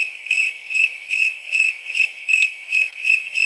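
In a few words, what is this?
cricket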